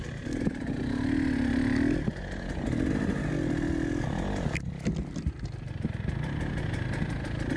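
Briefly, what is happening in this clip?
Dirt bike engine running under way on a trail, its pitch rising and falling again and again as the throttle opens and closes, heard close up from the bike.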